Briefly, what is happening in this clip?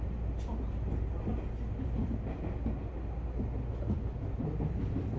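Tokyu Oimachi Line express train running at speed, heard from inside the passenger car: a steady low rumble of wheels on rail, with a few sharp clicks here and there.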